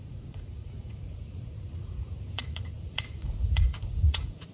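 Flint-and-steel striking: a carbon-steel striker made from a Nicholson file struck down a piece of Georgetown chert, giving about five sharp clicks roughly every half second from a couple of seconds in, to throw sparks onto charred punk wood.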